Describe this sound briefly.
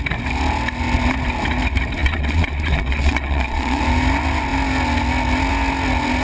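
A desert race truck's engine running hard at speed, heard onboard, its pitch repeatedly rising and falling with the throttle. Under it sits a heavy, constant low rumble.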